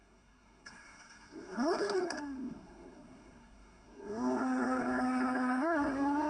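Car engine revving once quickly about one and a half seconds in, the pitch shooting up and falling back. A few seconds later it settles into a loud, steady engine drone that slowly climbs in pitch, with a brief blip near the end.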